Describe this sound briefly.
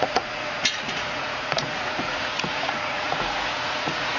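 Restaurant kitchen noise: a steady hum from the exhaust ventilation with a faint steady tone. Knocks and utensil clatter over it.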